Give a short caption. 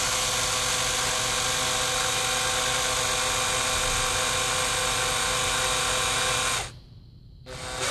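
Makita cordless drill spinning a pair of wires in its chuck to twist them together.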